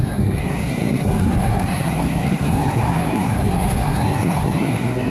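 Go-kart engines running as two rental karts drive past on the track, their engine note strongest in the middle of the pass over a steady low rumble.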